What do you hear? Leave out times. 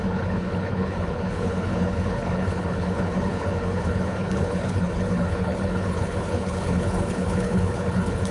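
A steady low mechanical hum: a constant drone with several fixed tones, unchanging throughout.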